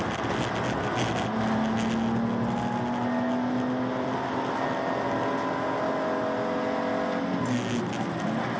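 BMW Z4 Coupe (E86) race car's straight-six engine at racing speed, heard from inside the cabin over road and wind noise. The engine note steps up about one and a half seconds in, holds steady for several seconds, then breaks near the end.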